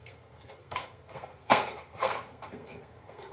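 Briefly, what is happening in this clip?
Metal hand tools being handled and set down: a few sharp clicks and knocks.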